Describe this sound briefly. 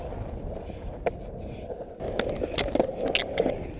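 Skateboard wheels rolling on concrete in a bowl, a steady rumble.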